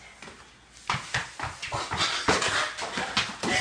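Irregular thuds and taps of a mini basketball dribbled on a hardwood floor, mixed with the players' footsteps, starting about a second in.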